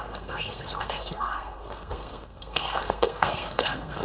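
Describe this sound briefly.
Soft whispering close to a binaural microphone, with scattered small crackles and rustles from a stuffed toy handled near the microphone.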